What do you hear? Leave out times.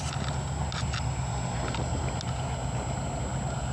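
Engines of off-road 4x4 trucks running.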